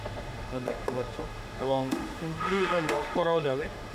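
Plastic lid of a Vespa scooter's front glovebox being handled and pushed shut, giving a few sharp plastic clicks and knocks, with a man's voice talking over it.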